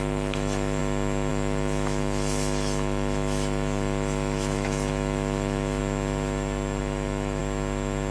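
Steady electrical mains hum, an unchanging buzz made of many even tones, with two faint clicks within the first second.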